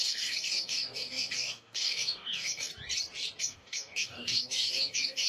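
A flock of small parrots, lovebirds among them, chattering in an aviary: a dense, continuous mass of rapid high-pitched chirps and squawks.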